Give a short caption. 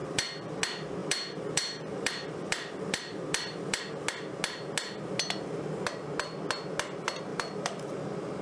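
Hand hammer forging a hot bar of 5160 spring steel on an anvil into a knife blade.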